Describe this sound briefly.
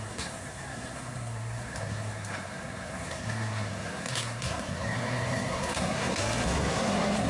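Jeep Wrangler Rubicon crawling slowly over fallen branches, its engine running low and steady while sticks crack and snap under the tyres.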